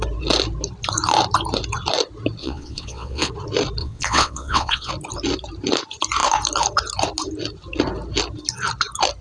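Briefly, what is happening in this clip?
Close-miked crunching and chewing of hard food, with many sharp crunches one after another.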